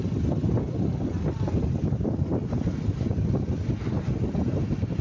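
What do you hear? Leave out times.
Motorcycle-sidecar tricycle running along the road: a steady low engine and road rumble.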